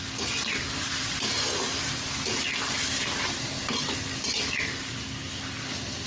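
Metal spatula scraping and stirring potatoes through a spice paste in an aluminium kadai, over a steady sizzle of frying. The masala is being sautéed with a little water just added so it does not burn. There are irregular scrapes every half second to a second.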